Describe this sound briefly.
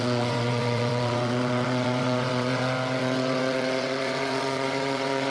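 Portable fire pump's small engine running flat out at steady high revs, driving water through the attack hoses.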